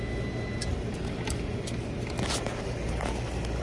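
Steady low hum of the unit's fan motors running while its Copeland compressor stays silent, locked open in internal thermal overload. A brief steady high beep sounds in the first second, and light clicks and rattles of wiring being handled come through the rest.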